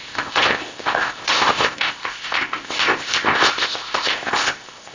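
Paper and packaging rustling and crinkling as books are handled: a run of short, scratchy rustles that dies away near the end.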